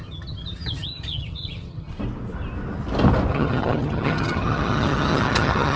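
Small birds chirping in quick short calls for the first two seconds. After that a steady rushing noise sets in, with a thump about three seconds in.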